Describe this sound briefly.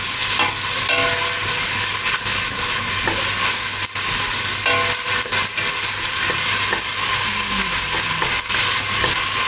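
Diced carrots and onion sizzling in olive oil in a stainless steel pot, stirred with a wooden spatula that scrapes and taps against the pot now and then over a steady frying hiss.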